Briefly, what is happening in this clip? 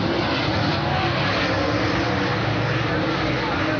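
Dirt late model race cars' V8 engines at racing speed, a continuous din of several engines with pitches rising and falling as they rev and pass.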